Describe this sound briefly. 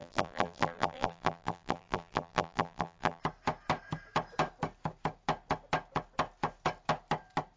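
Steel cleaver chopping dried red chillies on a wooden chopping block.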